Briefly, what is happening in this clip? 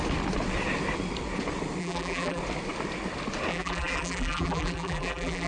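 Mountain bike riding down a dirt forest trail.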